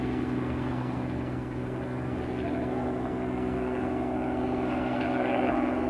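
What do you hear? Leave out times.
Robinson R44 helicopter flying away after takeoff: its piston engine and two-blade rotor give a steady humming drone that fades gradually as it climbs into the distance, the higher sounds dying away first.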